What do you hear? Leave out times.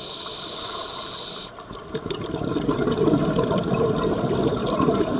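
Scuba diver breathing through a regulator underwater.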